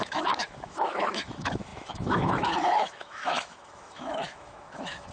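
Jack Russell terrier making excited play noises at a tennis ball, in irregular bouts that are loudest about two to three seconds in.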